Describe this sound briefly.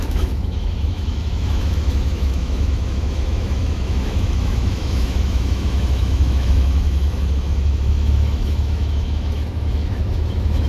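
Straight-piped International DT466E inline-six diesel running loud and low while the bus drives, heard from inside the cab.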